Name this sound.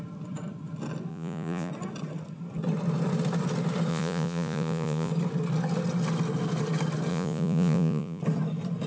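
crack sealer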